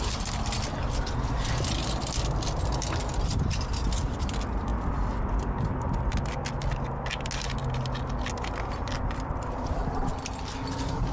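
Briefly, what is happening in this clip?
Climbing gear clinking and jangling on a harness (carabiners and quickdraws) as a climber moves up a granite crack, with hands scraping the rock and several louder knocks.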